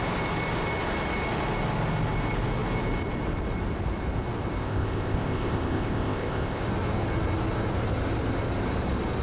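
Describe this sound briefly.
Loud, steady noise of a Capesize cargo ship's engine room: machinery running continuously.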